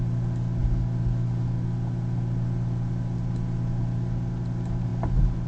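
Steady electrical hum of the computer recording setup, with a few faint mouse clicks. A brief faint rising squeak and a low thump come about four and a half seconds in.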